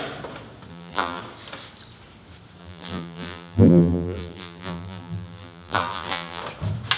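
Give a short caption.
A thin .050 3003 aluminium sheet being handled and shifted against a steel fabrication table: several separate knocks and thuds of the sheet flexing and bumping, each with a short ringing tail.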